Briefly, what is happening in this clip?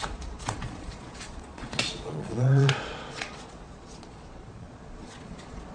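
Playing cards being handled on a cloth play mat: light clicks, taps and slides as cards are placed and drawn.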